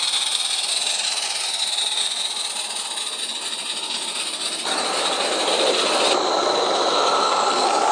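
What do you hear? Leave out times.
Small 16mm-scale live-steam garden-railway trains running on their track, with steam hiss from the locomotive.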